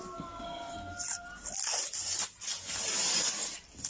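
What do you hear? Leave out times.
Paintbrush scrubbing and dabbing paint onto a wall close to the microphone: a series of short, scratchy bristle strokes.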